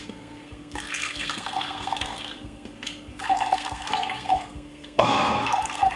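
Sugar cane juice trickling steadily from a mesh strainer into a glass measuring jug. A louder burst of noise comes about four and a half seconds in.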